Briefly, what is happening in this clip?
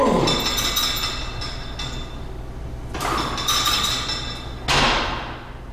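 Multi-station gym machine lifting its full 200-pound weight stack on the incline chest press in slow repetitions. Each press and return brings a swish that rises in pitch as the stack goes up and falls as it comes down, with the steel plates clinking and ringing.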